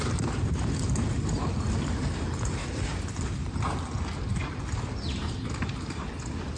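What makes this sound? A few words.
horse hooves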